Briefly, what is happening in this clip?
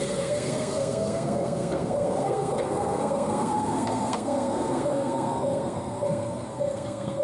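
Konan Railway 7000-series electric train pulling away, its traction motors whining steadily upward in pitch as it gathers speed over the wheel and rail clatter.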